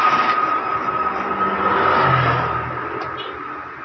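Epson L120 inkjet printer's mechanism running, with a steady motor whine and some low hum that die down over the last second or so. The printer is working again after its fatal error was cleared.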